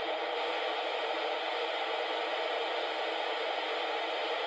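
Steady, loud FM receiver hiss from a Yaesu VHF transceiver tuned to 55.150 MHz FM, with the squelch open and no signal on the channel.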